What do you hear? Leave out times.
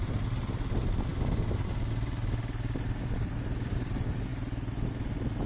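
Motorcycle engine running steadily while riding, heard from on the bike itself along with low wind and road rumble.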